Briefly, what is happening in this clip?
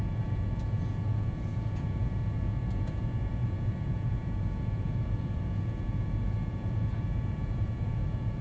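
Airliner cabin noise during the descent to land: the engines and rushing air make a steady low drone, with several steady high whining tones above it.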